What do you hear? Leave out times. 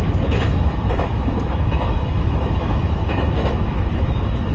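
JR East E721-series electric train running along the line, heard from inside the car: a steady low rumble of wheels and running gear.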